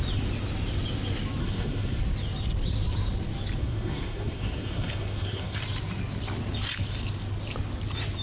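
A dog eating soft food from a steel bowl: steady chewing and mouthing, with a louder burst of noise at the start and a few sharp clicks about five and a half and six and a half seconds in.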